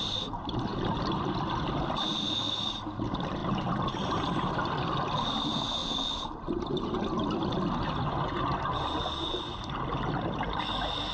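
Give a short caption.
Scuba regulator breathing underwater.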